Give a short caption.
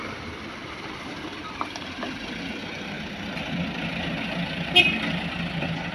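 A truck engine idling with a steady low hum, and sharp metal knocks.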